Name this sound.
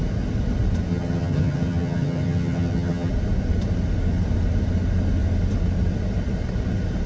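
vehicle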